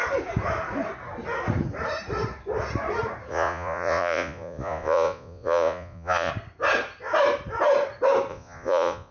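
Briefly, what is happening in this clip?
A dog barking over and over.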